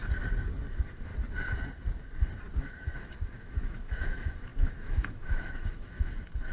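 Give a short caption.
Mountain bike ridden at speed: wind buffeting the on-bike camera microphone over tyre rumble on tarmac.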